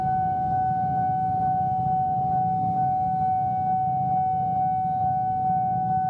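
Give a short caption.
Railway level-crossing alarm sounding one continuous high tone, over a steady low rumble as a KRL Commuter Line electric train approaches.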